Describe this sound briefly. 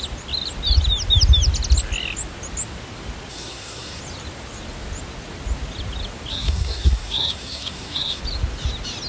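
African wild dogs twittering: rapid, high, bird-like chirps in two bouts.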